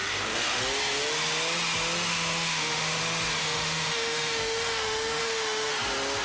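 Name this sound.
pickup truck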